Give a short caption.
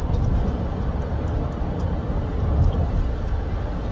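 Steady low road and engine rumble heard inside a moving minivan's cabin.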